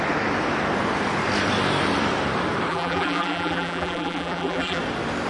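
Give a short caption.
Steady road traffic noise from vehicles passing on a city street, with short pitched tones sounding now and then.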